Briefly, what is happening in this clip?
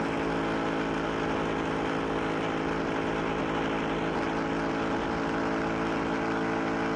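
Yamaha MT 125's single-cylinder four-stroke engine running steadily at road speed under way.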